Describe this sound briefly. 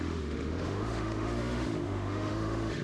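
Quad (ATV) engine heard up close from on board, running under load on a dirt trail, its note rising and falling with the throttle.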